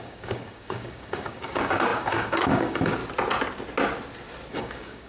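Flathead screwdriver scraping and clicking in a screw in a plastic hedge trimmer housing, with scattered small knocks from handling the housing, the sharpest about two and a half seconds in.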